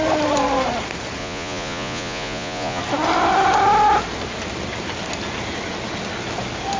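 Three faint, drawn-out animal calls: one at the start, a longer rising one about two and a half seconds in, and a shorter steady one near the end.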